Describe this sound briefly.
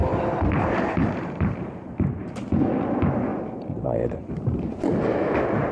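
Tennis ball being struck by rackets and bouncing on the court during play, heard as a string of short sharp knocks, with people talking throughout.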